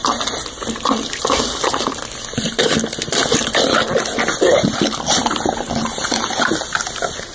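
Soft-coated wheaten terrier mother licking a newborn puppy clean right after its birth: irregular wet licks and smacks, with a brief low sound near the end.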